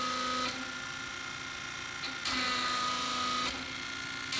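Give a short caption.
Hydraulic power unit running a Kitagawa S1552 rotating hydraulic actuator cylinder on a test stand.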